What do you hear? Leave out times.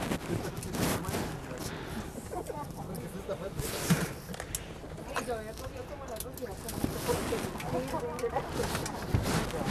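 Background chatter of boarding passengers in an airliner cabin, with scattered knocks and rustles.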